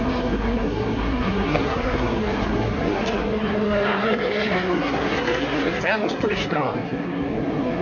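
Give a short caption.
NASCAR Cup stock cars' V8 engines at race pace as a pack of cars runs through the corners. Their engine notes glide up and down as the cars brake and accelerate.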